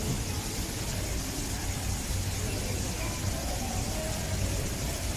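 A steady hiss of background noise with faint, distant voices of visitors.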